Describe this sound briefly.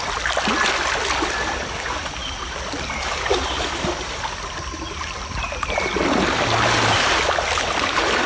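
River water splashing and sloshing as a man scrubs an elephant lying in the shallows, in irregular bursts over a steady flow of water.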